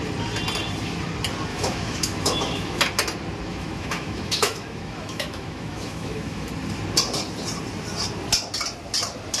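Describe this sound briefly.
Metal utensils clanking and scraping against a steel wok as vegetables are stir-fried, over a steady low rush.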